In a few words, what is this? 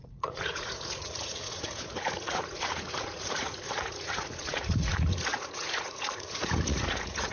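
water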